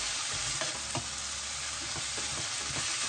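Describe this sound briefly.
Sliced peppers, onions and mushrooms sizzling in a hot pan as they sauté, stirred with a spatula that scrapes across the pan a few times.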